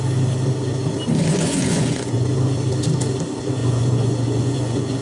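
Electric sewing machine running, its motor giving a steady low hum as fabric is fed through. A brief rustle of fabric being handled comes about one and a half seconds in.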